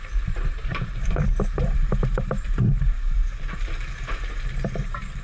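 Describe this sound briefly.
Shrimp trawler's engine and deck machinery rumbling low as the trawl net is hauled up the stern ramp.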